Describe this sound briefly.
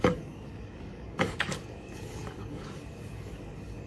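A few light knocks and bumps on a plastic basin as a kitten steps into it.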